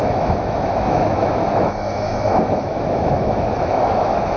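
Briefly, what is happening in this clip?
Steady wind rush on the microphone of a moving motorcycle, with the bike's engine and road noise running underneath.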